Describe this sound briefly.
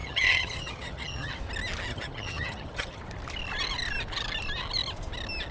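A large mixed flock of resting shorebirds, mostly terns, calling continuously. Many short calls overlap in dense clusters, with brief thinner spells between them, over a steady low background noise.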